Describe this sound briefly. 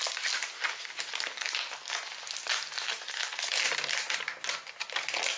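Plastic packaging and bubble wrap crinkling and rustling in the hands as a phone case is unwrapped, a dense, continuous run of small crackles.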